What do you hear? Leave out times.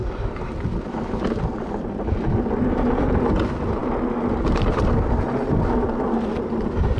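Trek Powerfly full-suspension electric mountain bike rolling down a dirt singletrack: a steady rumble of tyres on dirt and wind buffeting the microphone, with scattered clicks and knocks from the bike over bumps.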